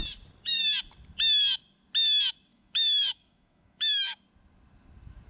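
Blue jay calling six times in a row, each a short call that dips in pitch at its start and then holds level, about one every three-quarters of a second.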